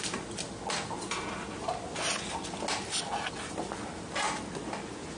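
Irregular knocks, taps and scuffs of handling as a cardboard shoebox flow meter is fitted up against a ceiling AC vent, about eight separate sharp knocks spread unevenly with the loudest near the start.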